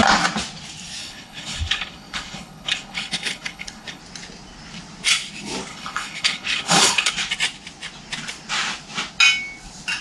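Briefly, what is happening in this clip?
Galvanized sheet-metal duct pieces being handled, with irregular clanks, rattles and scrapes of thin metal over a faint steady low hum.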